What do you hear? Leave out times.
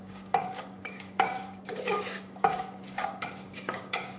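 A wooden spoon stirs chopped raw onion, garlic and herbs in an aluminium pot that is not yet on the heat, scraping and knocking against the metal in short, irregular strokes. A steady low hum runs underneath.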